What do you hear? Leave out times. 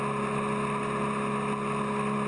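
Tow boat's engine running steadily at speed over the rush of water and spray along the hull.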